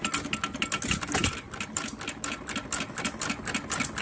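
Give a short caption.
Antique vertical stationary gas engine running, its valve gear and ignitor clattering in a rapid, even train of clicks.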